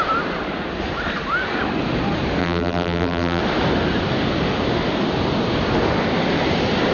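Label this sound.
ocean surf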